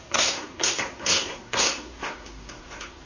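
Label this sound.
ratchet wrench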